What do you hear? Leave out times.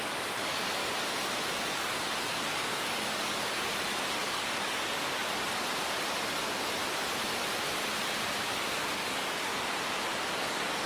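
Steady rush of wind buffeting the microphone of a motorcycle-mounted camera while riding at road speed, with a faint low hum of the bike's engine underneath at times.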